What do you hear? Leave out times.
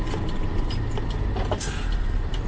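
Truck engine running, heard from inside the cab as the truck turns and accelerates.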